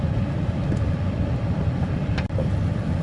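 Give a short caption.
A steady low hum over a pan of sauce cooking down, with a few sharp clicks of a spoon and spatula knocking against the nonstick frying pan during stirring.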